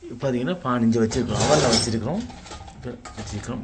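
A voice talking, with a brief noisy scrape or clatter of dishes and pans in the middle, as a baking tray of burger buns is handled in the open oven.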